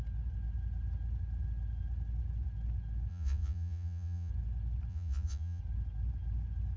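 Chevrolet Monte Carlo SS engine idling steadily, heard from inside the car, with a few sharp clicks partway through.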